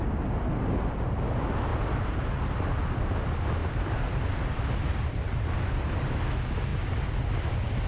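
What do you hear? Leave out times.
Alfa Romeo Spider driving at a steady pace: a continuous low rumble of engine and tyre noise mixed with heavy wind buffeting on the camera microphone.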